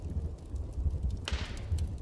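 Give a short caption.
Thunderstorm.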